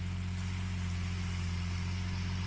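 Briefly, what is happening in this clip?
Tractor engine running steadily while ploughing, a low even drone.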